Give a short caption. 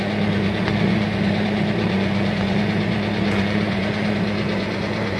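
Steady low machine hum, with a few scattered short knocks.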